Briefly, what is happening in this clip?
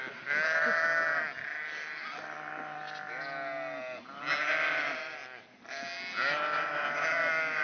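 A flock of sheep and lambs bleating at feeding time, many overlapping calls one after another, the hungry flock crowding to the feed troughs.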